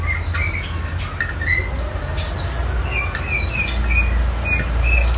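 Small birds chirping again and again: short, high, downward-sweeping chirps and brief notes, over a steady low rumble.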